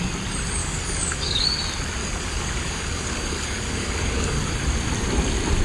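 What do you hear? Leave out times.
Water from a small spring trickling and running steadily down a muddy forest channel.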